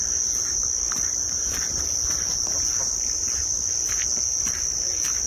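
A steady, high-pitched insect chorus holding one unchanging shrill note, with light footsteps on a dirt track.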